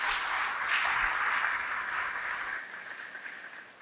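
A seated audience applauding, the clapping starting together and dying away toward the end.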